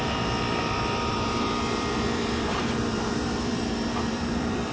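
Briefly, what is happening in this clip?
Outdoor air-conditioning condenser unit running: a steady hum with fan noise, level throughout.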